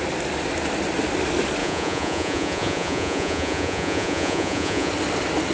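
Shallow rocky creek running, a steady rush of water over stones.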